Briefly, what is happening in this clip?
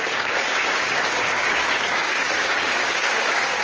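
Audience applauding steadily through a curtain call.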